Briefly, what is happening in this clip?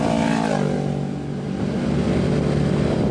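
Motorcycle engine running as the bike slows down.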